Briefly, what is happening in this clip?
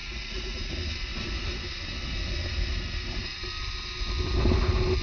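Wind rushing over a camera microphone on a rider speeding down a long zipline, with the trolley's pulleys running along the steel cable in a steady hum.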